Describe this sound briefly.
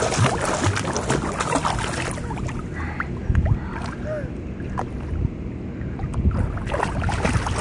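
Pool water splashing as a small child paddles with her arms and kicks her legs. There are two spells of splashing.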